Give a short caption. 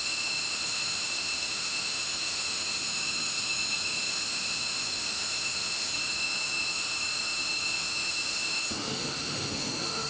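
Jet engines idling, a steady high-pitched whine.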